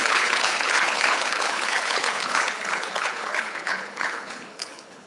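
Audience applauding in a hall, dying away over the last couple of seconds.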